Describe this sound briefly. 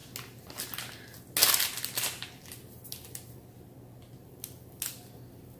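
Plastic piping bag crinkling and wax paper rustling under the hands while piping, in short scattered crackles.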